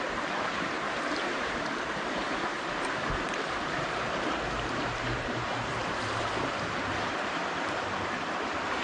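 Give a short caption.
Steady rush of flowing river water.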